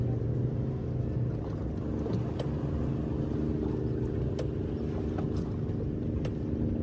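Boat's outboard motor running steadily under a haze of wind and water noise, with a few short knocks.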